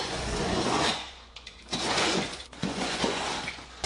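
Cardboard shipping box being opened: two long tearing, scraping noises of the packing tape being cut and pulled, about a second each, then a few light knocks near the end.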